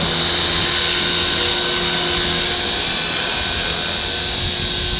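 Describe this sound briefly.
Walkera V450D03 electric RC helicopter flying: steady whine of the brushless motor and main rotor.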